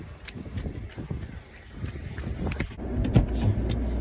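Footsteps of someone running, with wind buffeting the phone microphone and scattered knocks from handling. About three seconds in the sound changes to a steady low hum with a few sharp knocks.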